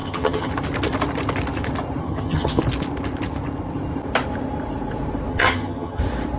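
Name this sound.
straw piercing lid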